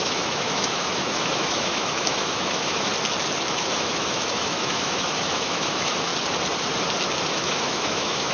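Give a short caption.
Steady, even hiss of noise like falling rain.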